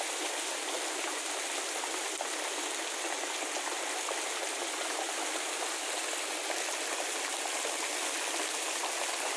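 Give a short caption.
Heavy storm downpour: a steady hiss of rain, with a stream of roof runoff pouring and splashing onto muddy ground.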